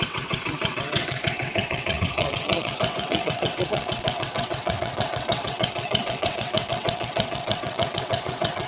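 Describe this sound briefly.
A small engine idling steadily, with a rapid, even chug.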